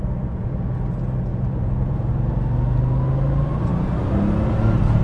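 Porsche 964 Turbo's turbocharged air-cooled flat-six pulling steadily, heard from inside the cabin. Its drone builds gradually in loudness, and a faint rising whine sits above it in the first half.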